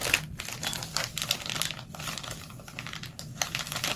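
Plastic packaging crinkling as it is handled, an irregular run of quick crackles over a faint low hum.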